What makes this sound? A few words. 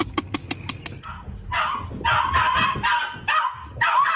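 dog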